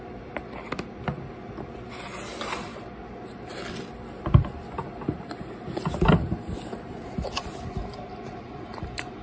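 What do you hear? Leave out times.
Scattered knocks and rustles of arms and hands on a tabletop and on the recording phone.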